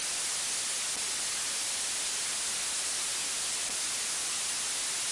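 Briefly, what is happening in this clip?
Loud, steady static hiss like white noise, unchanging throughout, with no speech or other sound in it. It is the sign of a recording or encoding fault rather than anything heard at the scene.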